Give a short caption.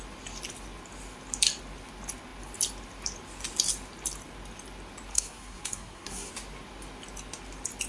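Close-up wet eating sounds: fingers squishing through fish curry on a steel plate and mouth chewing, with many small scattered clicks over a steady low hum.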